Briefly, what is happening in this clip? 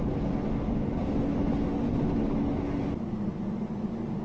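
Electric commuter train running at speed, its wheel-on-rail rumble and motor hum heard from inside the carriage.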